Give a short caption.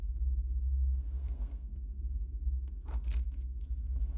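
Darts striking a dartboard.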